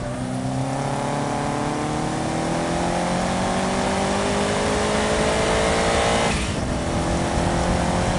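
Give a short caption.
Subaru Impreza's flat-four engine, heard from a bumper-mounted camera, pulling hard through the gears.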